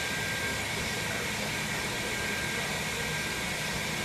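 Steady mechanical hum and hiss with a faint high whine held on one pitch throughout, typical of the ventilation and lighting machinery of a large indoor arena.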